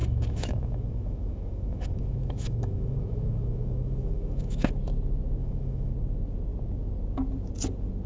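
Paper quick start guide leaflets being handled and turned over in the hands, giving short crinkles and rustles every second or so over a steady low hum.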